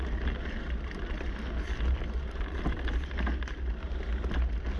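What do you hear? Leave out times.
Mountain bike riding fast along a dirt singletrack: steady wind rumble on the bike-mounted microphone and tyres rolling over packed dirt, with frequent small clicks and knocks over bumps in the trail.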